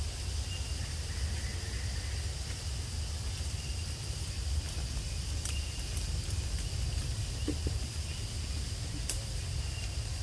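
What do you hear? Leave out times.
Forest ambience: a steady low rumble under a steady high drone of insects.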